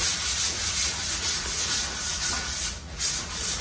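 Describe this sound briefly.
Wire brush scrubbing a brazed copper pipe joint in quick back-and-forth strokes, cleaning off the blackened residue left by brazing.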